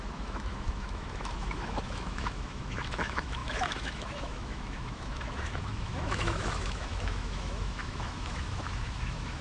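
Mallard ducks quacking now and then in short scattered calls, over a low steady rumble.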